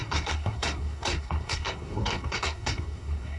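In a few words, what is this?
clicks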